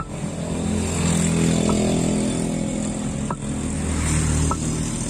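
A motorcycle engine running close by, swelling from about a second in and easing off near the end, the loudest sound. Over it, a few light knocks of a stone pestle against a stone mortar as fruit is mixed.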